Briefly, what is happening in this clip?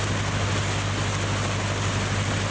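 A sailing yacht's engine drone under way: a steady low hum over an even rush of wind and water.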